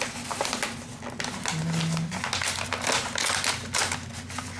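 Foil-lined plastic snack bag crinkling and crackling as it is handled and torn open by hand: a dense run of sharp crackles, thickest in the second half.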